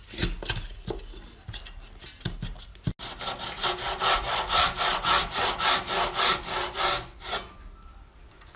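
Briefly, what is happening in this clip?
A chisel knocks and scrapes in a notch in a wooden beam. Later a thin-bladed hand saw cuts through a small wooden block in quick, even back-and-forth strokes, in two runs with a short pause between.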